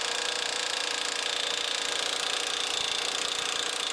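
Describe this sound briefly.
Long-barrel pneumatic air hammer running in one long continuous burst, hammering on a socket set over the nut of a rusted rear suspension bolt to drive it out; the bolt is thought to be seized in its bushing.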